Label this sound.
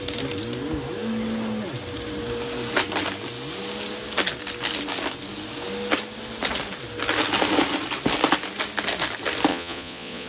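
vacuum cleaner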